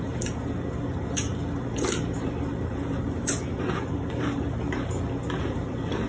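Close-miked eating of crunchy cereal in milk: soft chewing and about ten sharp clicks of a metal spoon against a plastic container, the loudest a little past halfway, over a steady low hum.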